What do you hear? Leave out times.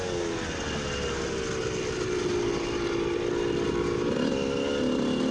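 Two-stroke Honda dirt bike engine under hard riding, revving up and dropping off again and again as the rider accelerates, shifts and backs off.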